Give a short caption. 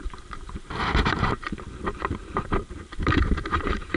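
Handling noise from a camera carried by a hiker on the move.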